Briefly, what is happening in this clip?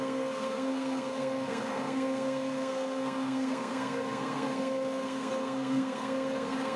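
Immersion stick blender running steadily in a slow cooker of cream soap batter: a constant motor hum as the batter is blended toward trace.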